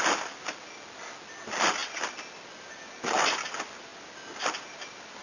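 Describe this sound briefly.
A person jumping repeatedly on a backyard trampoline.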